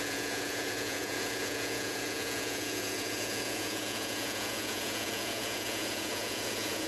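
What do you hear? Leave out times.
A 3 HP mini rice mill, driven by an electric motor, running steadily under load as it mills rice, with the milled grain pouring down its chute.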